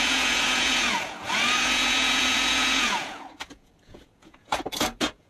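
Kenwood food processor motor running with a steady whine as it grinds steamed couscous into fine grains. It winds down about a second in, starts again at once, and winds down for good a little past halfway. A few sharp plastic clunks follow as the lid is twisted off.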